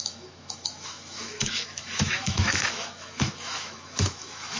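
Typing on a computer keyboard and clicking a mouse: a few light single clicks, a quick run of keystrokes around the middle, and one sharper click just after four seconds.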